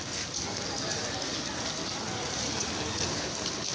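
Outdoor background noise: indistinct distant voices over a steady hum, with scattered light clicks and taps.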